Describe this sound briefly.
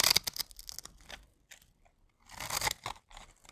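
Knife cutting through a bar of soap scored into a grid, the small soap cubes breaking off with crisp crunching.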